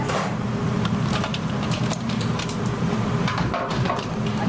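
Metal tongs clicking against a stainless-steel bowl and crisp fried chicken pieces as the chicken is picked up, many short sharp clicks at irregular intervals over a steady low hum.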